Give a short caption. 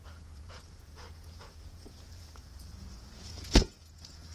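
Border collie panting, quick repeated breaths while playing with a ball.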